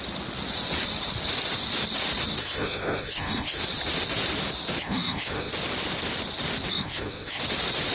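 Kemo ultrasonic signal generator driving piezo tweeters, turned down to setting three so its output falls into the audible range: a shrill, high-pitched tone that warbles up and down in a steady cycle of about three sweeps every two seconds. It starts about two seconds in, sliding down from a very high pitch into the warble.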